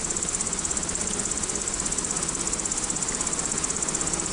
Meadow at średniak, Szczawnica, Poland - (183 BI) Meadow insects
Binaural recording of insects on a meadow, on Średniak Hill.
Recorded with Soundman OKM on Sony PCM D100